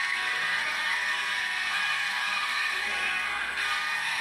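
Two HO-scale model diesel locomotives hauling a freight train of covered hoppers past close by: a loud, steady mechanical running hum.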